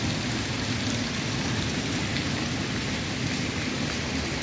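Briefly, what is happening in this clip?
Steady forest ambience.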